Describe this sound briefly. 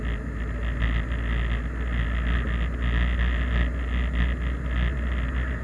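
A car driving, heard inside its cabin: a steady low rumble of engine and tyre noise.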